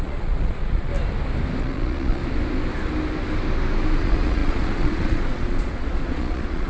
中山區中山里, Taipei City - Small street
Walking through the small streets, Old ranch house in a residential area
Please turn up the volume a little. Binaural recordings, Sony PCM D100+ Soundman OKM II